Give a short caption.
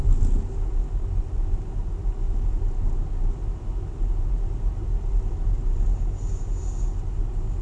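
Car driving slowly along a narrow rural lane, heard from inside the cabin: a steady low rumble of engine and road noise with a steady hum underneath.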